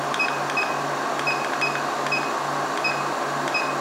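iCharger 3010B balance charger's buttons being pressed, each press giving a short high beep, about seven at irregular spacing. Under them the cooling fans of the power supply and chargers whir steadily while the chargers run at 30 amps.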